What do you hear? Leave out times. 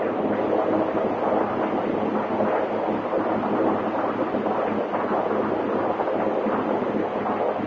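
Steady loud rush of wind blown through a turbine test pit past a small spinning wind turbine, with a low steady hum underneath.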